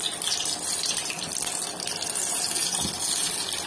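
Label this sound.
sizzling tempering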